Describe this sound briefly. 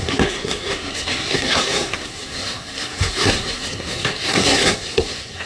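A French bulldog rummaging in a cardboard delivery box, crinkling and rustling the plastic packaging and tearing at the cardboard. The rustling and crackling come in irregular bursts.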